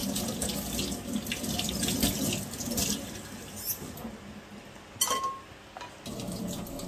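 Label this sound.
sink tap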